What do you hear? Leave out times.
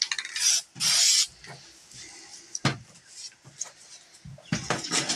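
Aerosol spray paint can hissing in bursts.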